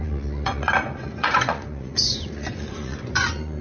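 Kitchenware clattering: a few separate clinks and knocks of pans and utensils over a steady low hum.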